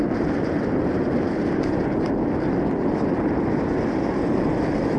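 Vevor 12 kg propane furnace burner running with a steady rushing flame noise while heating a crucible of aluminum cans, with a couple of faint clicks. The noise cuts off suddenly near the end.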